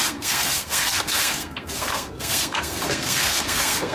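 Paintbrush stroking clear satin top coat onto a rusty metal milk can: a faint series of soft bristle-on-metal brushing strokes.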